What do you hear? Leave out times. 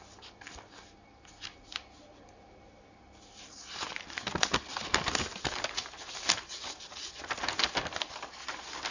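Crinkling and rustling of a board game's paper sheets and plastic packaging being handled.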